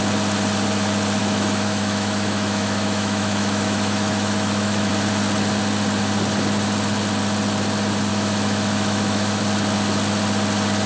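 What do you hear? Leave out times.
Massey Ferguson 399 tractor's six-cylinder diesel engine running steadily while driving, heard close up from the driver's seat: a loud, even drone with no change in engine speed.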